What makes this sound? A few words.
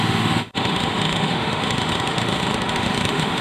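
engine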